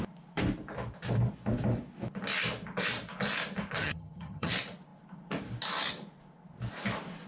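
Short, irregular puffs of hard breathing and effort from a man straining to hold a plastic runner strip against a plastic ice sled, with a few knocks and rubs of the plastic being handled.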